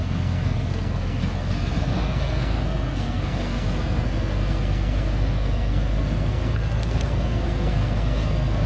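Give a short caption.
Thaco Forland FC950 4WD truck's diesel engine running steadily under a heavy load of acacia logs as it crawls up a muddy forest track.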